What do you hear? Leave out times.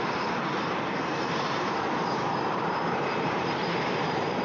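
Airbus A320-200 airliner's jet engines during touchdown and landing roll.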